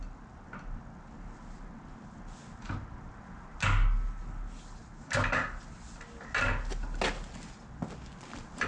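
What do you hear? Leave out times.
Steel stage 2 camshaft being fed by hand into the cam bearings of a cast-iron LQ4 V8 block, its lobes and journals knocking and clinking against the bearings in irregular strikes.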